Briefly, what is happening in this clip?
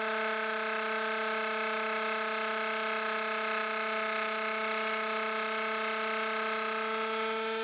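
Homemade CNC mill's spindle whining steadily as a 3 mm three-flute end mill cuts aluminium.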